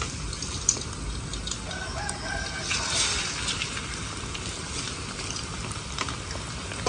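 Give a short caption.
Whole batter-coated frogs deep-frying in a wok of hot oil: a steady sizzle.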